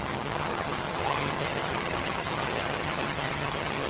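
Shallow creek water rushing over a wide, flat rock slide: a steady, even hiss of moving water.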